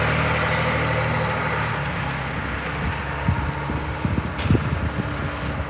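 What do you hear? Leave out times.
Volvo FL6 fire truck's turbocharged, intercooled diesel engine running.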